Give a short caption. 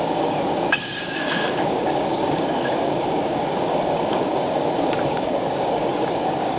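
Remote-canister gas camping stove burning under a pot of water, with a steady, even burner noise.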